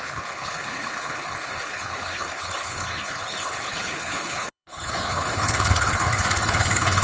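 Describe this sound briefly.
Diesel engine of a loaded Ashok Leyland tipper lorry running steadily as the lorry reverses slowly.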